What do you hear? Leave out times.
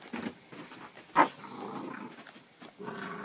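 Whippet–Jack Russell cross puppy growling in play while tugging and shaking a rope toy.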